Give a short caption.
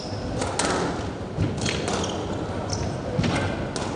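Squash rally.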